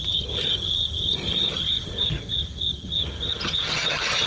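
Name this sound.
insect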